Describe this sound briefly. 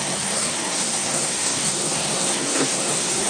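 Heavy rain pouring steadily, a dense even hiss of rain on paving and foliage.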